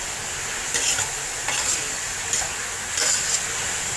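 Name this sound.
frying pan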